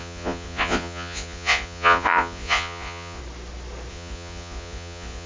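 A quick run of light clicks and knocks from hands working a screwdriver and power cord against the wooden cabinet of a record player. The loudest is a pair of knocks about two seconds in. After that only a low steady hum is left.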